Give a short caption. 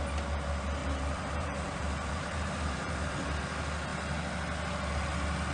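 Old Komatsu crawler bulldozer's diesel engine running steadily while it pushes and spreads dirt and gravel.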